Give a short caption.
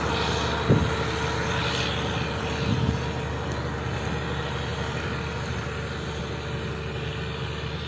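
Steady drone of a propeller aircraft's engines, slowly fading as it moves away.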